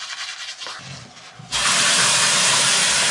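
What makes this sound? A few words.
toothbrush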